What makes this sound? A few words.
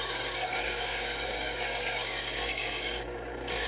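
knife sharpener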